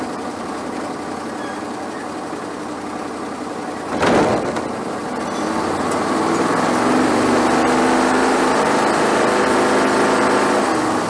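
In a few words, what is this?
car engine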